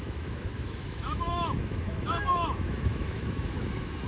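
Wind rumbling on the microphone, with two short distant shouts from across the field about a second and two seconds in.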